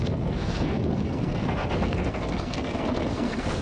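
Wind rushing over the camera microphone, with tyres rumbling on a dirt track and the frame rattling over bumps, as an electric mountain bike descends at high speed, the rider losing control.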